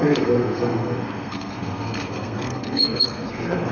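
Two sharp, short clinks about three seconds in, a quarter second apart, with a brief high ring: small hard parts knocking together as components are handled on a circuit board. Faint voices murmur in the background.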